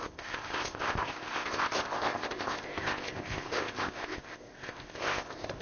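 Clear plastic vacuum-pack bag crinkling and rustling as it is peeled and pulled off a whole raw beef brisket, with irregular crackles throughout.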